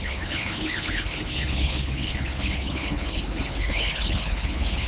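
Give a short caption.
Many caged small parrots and finches, budgerigars among them, chattering and squawking together in a dense, unbroken chorus of shrill short calls. A steady low hum runs underneath.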